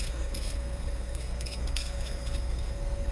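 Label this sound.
nut and bolt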